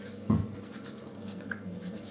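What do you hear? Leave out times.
Toothbrush scrubbing teeth in quick, steady strokes.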